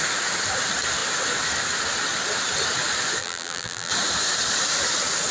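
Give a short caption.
Muddy floodwater rushing down a paved street, a steady, unbroken rush of water.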